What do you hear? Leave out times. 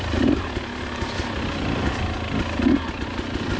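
Husqvarna enduro dirt bike's engine running at low revs on a steep downhill trail.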